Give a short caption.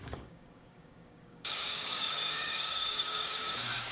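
Corded circular saw cutting a sheet of OSB board. Faint scratching and handling sounds come first.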